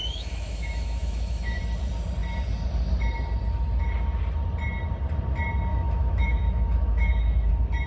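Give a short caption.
GE diesel freight locomotives rumbling past.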